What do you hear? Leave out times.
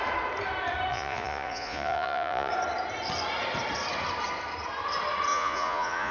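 A basketball being dribbled on a hardwood court in a large sports hall, the bounces echoing under voices.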